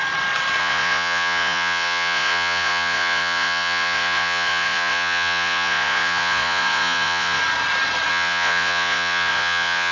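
HO-scale model freight train rolling past on the layout's track: a steady rushing noise of wheels on rail, with a faint steady high tone running underneath.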